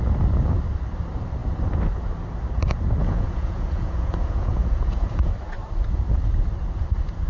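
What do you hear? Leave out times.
Wind buffeting a phone's microphone outdoors: a low, gusting rumble that rises and falls.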